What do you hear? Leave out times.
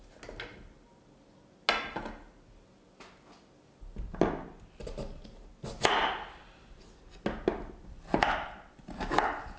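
Kitchen knife cutting a crisp peeled jicama into slices on a wooden cutting board: short crunching cuts, each ending in a knock of the blade on the board.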